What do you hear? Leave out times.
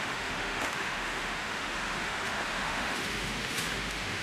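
Steady rushing noise of wind and lake waves breaking on a gravel shore, with a few light cracks and knocks as a piece of dry, weathered dead wood is picked up and handled.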